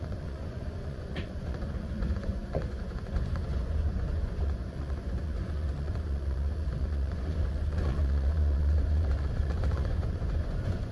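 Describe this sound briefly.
Scania N94UD double-decker bus on the move.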